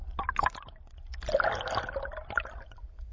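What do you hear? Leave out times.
Underwater gurgling and sloshing as a camera is held below the water surface, with irregular bursts of bubbling water against the housing over a constant low rumble.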